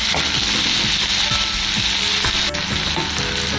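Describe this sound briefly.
Sliced onions sizzling in hot oil in a nonstick wok, a steady frying hiss, while a wooden spoon stirs them and now and then knocks against the pan.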